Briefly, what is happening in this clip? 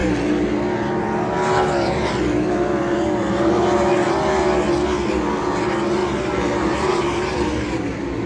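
Winged 410 V8 sprint cars racing flat out around a dirt oval, their engine notes swelling and fading as cars pass close by, again and again.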